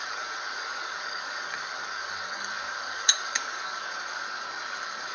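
Milling machine running with a steady hum, and about three seconds in a sharp metallic click followed by a fainter one: the dividing head's index crank plunger snapping into a hole of the 33-hole index plate as the gear blank is indexed to the next tooth.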